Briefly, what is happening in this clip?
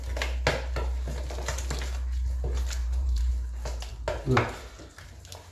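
A hand squishing and mixing a runny buttermilk marinade with chopped onion in a glass bowl: irregular wet squelches and splashes.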